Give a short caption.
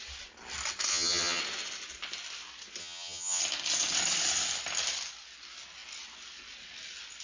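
A long chain of small plastic toy dominoes toppling one after another, a rapid continuous clatter.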